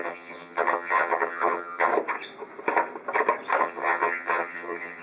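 Irregular clicks and scrapes of fingers handling and turning the rusty metal fuel cap on a Briggs & Stratton engine's fuel tank, several sharp clicks a second.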